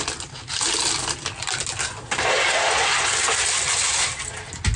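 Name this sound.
clay pebbles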